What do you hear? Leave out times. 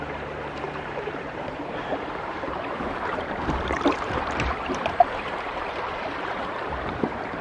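Water moving around a plastic fishing kayak on a creek, a steady wash.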